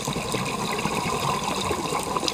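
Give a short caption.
A scuba diver breathing through a regulator underwater: a short hissing inhale through the demand valve.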